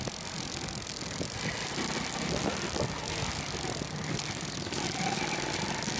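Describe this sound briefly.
Travel noise from a moving vehicle on a town street: a steady, uneven low rumble of engine and road noise, with passing traffic and a few short knocks.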